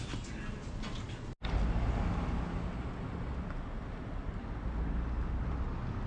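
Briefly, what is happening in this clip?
Outdoor street traffic noise: a steady low rumble.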